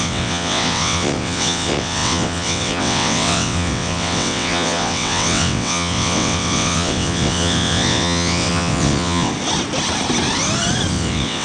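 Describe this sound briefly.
Electric motor and drivetrain of a Team Associated B74.1 1/10 RC buggy, a high whine that rises again and again as the car accelerates out of corners and drops off the throttle, over steady tyre-on-carpet noise. A few short knocks come from jumps and bumps.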